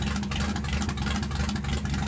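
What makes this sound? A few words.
boat engine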